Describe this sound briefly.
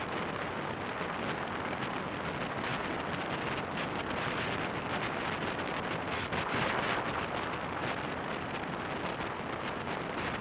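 Wind rushing over the microphone of a camera on a moving motorcycle at road speed, a steady loud noise with the motorcycle's engine and tyre noise buried underneath.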